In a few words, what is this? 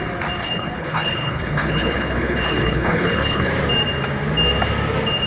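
forklift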